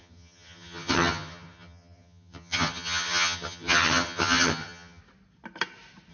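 Hand-handling clatter of a new ball bearing and metal parts as the bearing is fitted by hand into an NV241 transfer case's aluminum tail housing: a sharp knock about a second in, a stretch of rattling a little later, and a single click near the end.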